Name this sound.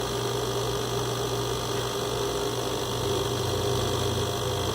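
mains hum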